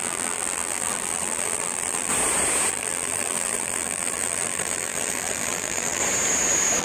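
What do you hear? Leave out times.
Mountain stream running over rocks, a steady rushing sound.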